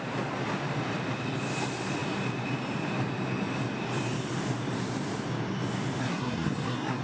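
New York City subway 5 train pulling out of the station and running away down the track: a steady, loud rush of wheel and motor noise. A thin high whine comes in for a couple of seconds, and short hissy surges sound a few times.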